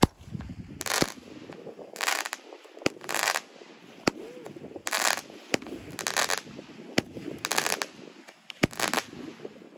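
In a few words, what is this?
fireworks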